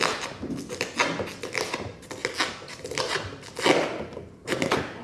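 Protective plastic wrap being pulled and peeled off a car roof: irregular crinkling and crackling rustles, with a couple of louder crackles about four and five seconds in.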